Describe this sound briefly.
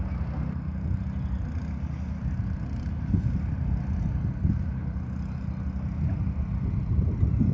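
Steady low engine hum, with wind gusting on the microphone.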